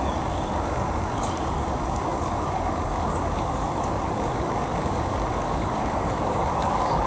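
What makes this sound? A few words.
road traffic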